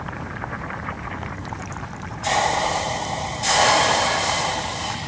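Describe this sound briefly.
Burning plastic whistle melting with a steady low crackle.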